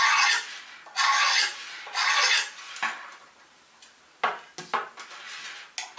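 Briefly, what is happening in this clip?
Handheld tungsten-alloy pocket sharpener drawn along the steel blade of hedge shears.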